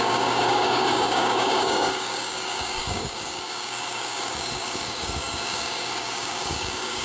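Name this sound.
table saw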